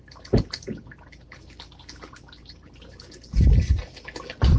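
Thick korma gravy bubbling in a cooking pot, with small pops throughout. There is a dull knock about half a second in, and two louder thuds near the end.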